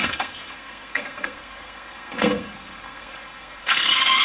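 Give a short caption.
Impact wrench hammering on the M8 triple-square bolts of a CV joint.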